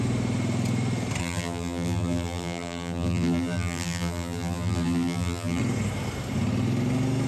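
Racing lawn mower engines idling, then revved up and down over and over, each rev rising and falling in pitch about once a second. Two short hissing blasts of a fire extinguisher, about a second in and about three and a half seconds in.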